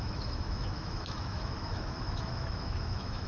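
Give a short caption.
Night insects trilling as one steady, unbroken high-pitched tone, over a low rumble of background noise, with a few faint clicks scattered through it.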